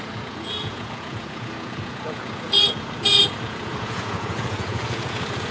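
A car horn giving two short toots about half a second apart, over the low steady sound of a vehicle engine running.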